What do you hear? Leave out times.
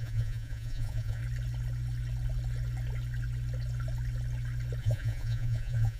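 Underwater ambience picked up by a camera submerged in a cichlid pond: a steady low hum under faint watery hiss and small crackles.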